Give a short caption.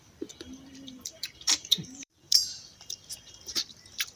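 Small birds chirping, with scattered sharp clicks from people eating rice with their fingers off steel plates.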